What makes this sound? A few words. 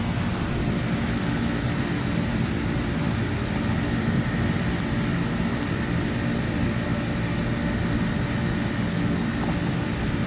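machine hum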